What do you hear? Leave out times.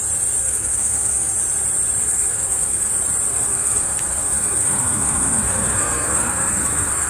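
A steady, high-pitched insect chorus buzzing without a break.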